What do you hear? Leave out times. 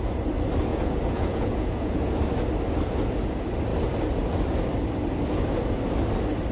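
Vande Bharat Express electric multiple-unit train running across a steel-girder viaduct.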